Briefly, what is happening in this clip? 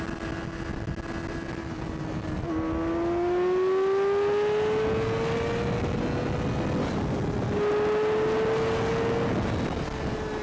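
2007 Yamaha R6 inline-four sport bike running through a Leo Vince aftermarket exhaust, heard with wind rush on the camera. The engine cruises at a steady note.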